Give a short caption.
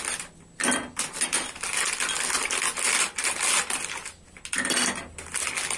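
A clear plastic packaging bag crinkles and rustles in bursts as small plastic toy furniture pieces are pulled out of it, with light clicks as the pieces are set down on a wooden table.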